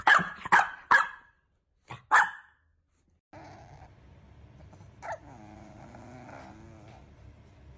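French bulldog puppy barking: four quick, sharp barks, then two more after a short pause. After that only quiet room sound.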